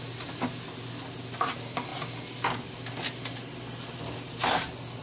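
A white plastic spoon stirring chopped spinach, onion and chicken in a nonstick frying pan, scraping and knocking against the pan about once a second, with the loudest knock a little before the end, over a faint steady sizzle.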